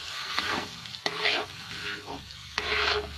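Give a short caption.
A spatula scrapes and stirs mawa (khoya) frying in ghee in a kadhai, in quick repeated strokes.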